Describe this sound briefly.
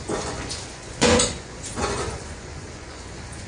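Metal tongs clacking against a contact grill's plate and a ceramic plate as cooked sucuk slices are lifted off: about five sharp clacks.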